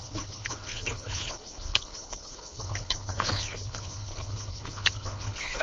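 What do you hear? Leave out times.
Close-miked mukbang eating sounds: chewing of pork intestines and rice, with many small wet clicks and lip smacks.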